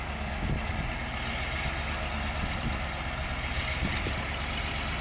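Heavy truck's diesel engine idling steadily, with a couple of short knocks about a second in and near the end.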